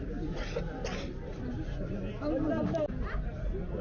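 Indistinct chatter of people talking in a busy market, with one voice coming through more clearly and louder about two and a half seconds in.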